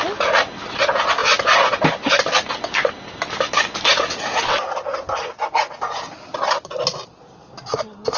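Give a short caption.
Spoon stirring tonkatsu batter mix and water in a bowl, with quick repeated scraping and clinking against the bowl.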